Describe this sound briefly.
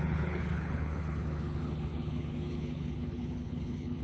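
Road traffic: a steady low engine hum throughout.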